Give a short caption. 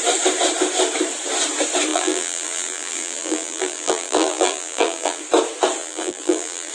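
Metal spatula stirring and scraping thick masala paste in a metal wok as the paste fries in oil until the oil separates.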